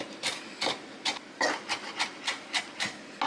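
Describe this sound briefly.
Chef's knife chopping and mincing fresh green chili peppers on a wooden cutting board.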